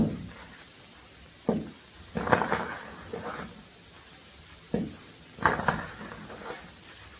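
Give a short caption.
Reformed gym chalk balls crushed and crumbled in the hands: about six sharp crunches, each trailing off into a soft rush of powder sifting through the fingers. A steady high-pitched whine runs underneath.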